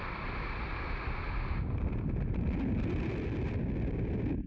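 High-pressure car-wash spray wand blasting water directly onto the camera: a loud, steady hiss that turns rough and crackling about one and a half seconds in, then cuts off suddenly near the end.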